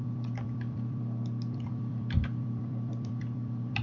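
Scattered clicks of a computer keyboard and mouse, sounding as keys are tapped to move and rotate objects in Blender, with two heavier keystrokes about two and a half and four seconds in. Under them runs a steady low electrical hum.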